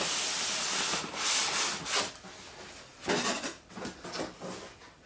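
Polystyrene foam packing sliding out of a cardboard box, scraping and rubbing against the cardboard: one long scrape at the start, then several shorter ones that grow fainter.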